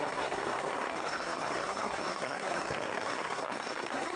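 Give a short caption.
Steady rush of wind over a roof-mounted action camera's microphones, mixed with tyre and road noise from a moving car.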